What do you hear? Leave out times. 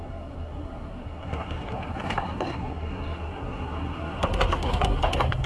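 Gondola cabin passing over a cable-car pylon, its grip and hanger running across the tower's roller sheaves.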